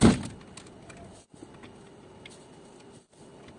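A single sharp knock about a third of a second in, then a few faint ticks and clicks of handling. These come from rods of trout fillets being hung on the rails of a stainless-steel smoking cabinet.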